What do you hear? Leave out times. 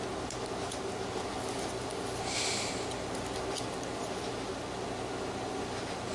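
Pocketknife blade cutting thin shavings from a small wooden carving.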